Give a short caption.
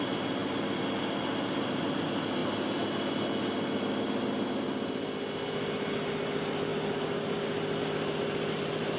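Pama large horizontal boring and milling machine cutting the face of a large valve body under coolant spray: a steady machine hum with several held whining tones over a steady hiss.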